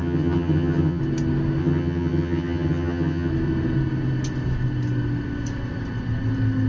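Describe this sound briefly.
Boeing 737-800's CFM56-7B turbofan engines idling, heard from inside the cabin over the wing: a steady hum with several held tones.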